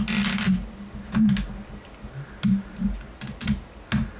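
Camera and tripod handling noise as the camera is adjusted for a close-up: a run of irregular clicks and light knocks, a quick cluster at the start and then single clicks every half second or so.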